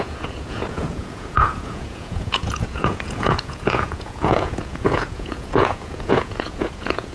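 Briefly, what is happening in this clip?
Chewing a mouthful of white chalk.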